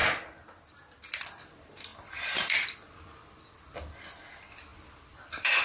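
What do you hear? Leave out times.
Raw eggs being cracked against a bowl and their shells pulled apart: a series of short sharp cracks and small knocks with quiet gaps between.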